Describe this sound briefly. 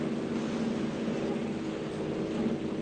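Motorboat engines running steadily at speed, with rushing water and wind.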